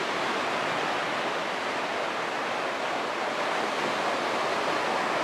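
Sea surf washing in steadily as small waves break in the shallows, a continuous rushing wash.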